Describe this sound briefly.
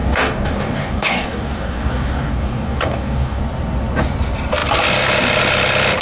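Juki LK-1900 computer-controlled industrial bartacking machine stitching a 42-stitch bartack through heavy nylon webbing.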